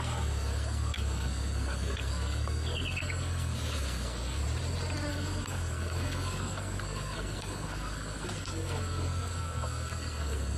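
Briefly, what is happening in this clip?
Steady high-pitched drone of forest insects, with a low rumble underneath and scattered small clicks and crackles.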